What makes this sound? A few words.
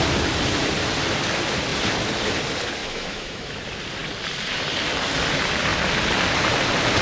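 water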